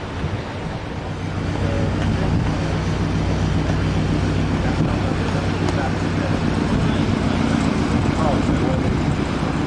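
A tugboat's diesel engine running with a steady low hum, growing louder about one and a half seconds in and then holding, over wind noise on the microphone and churning water.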